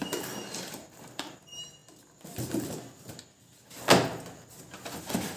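Cardboard boxes being shifted about inside a corrugated carton: scraping and rustling of cardboard with a few short squeaks, and one sharp knock about three and a half seconds in, the loudest sound.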